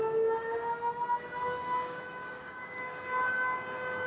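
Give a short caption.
A siren wailing.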